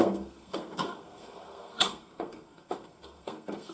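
Side cover of a Parkside PFDS 120 A2 flux-cored welder being unlatched and swung open by hand: a series of light knocks and clicks, the sharpest about two seconds in.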